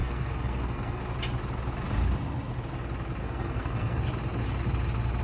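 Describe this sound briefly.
City bus engine running steadily, heard from inside the cabin at the front.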